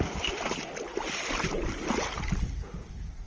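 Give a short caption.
Wading through shallow floodwater: legs sloshing and splashing with each stride.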